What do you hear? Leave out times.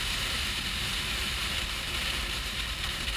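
Steady wind rush on the microphone of a Kawasaki Ninja H2 riding at motorway speed, with its supercharged inline-four engine running underneath at a constant cruise.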